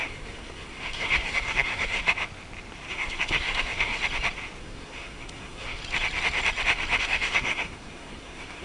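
Baitcasting reel being cranked in four spurts of about a second and a half, each a fast whirring rattle of the turning gears, with short pauses between: a stop-and-go lure retrieve.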